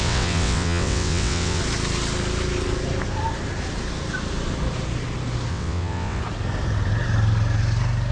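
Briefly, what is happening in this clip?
Steady rush of rain-swollen water running down over rocks.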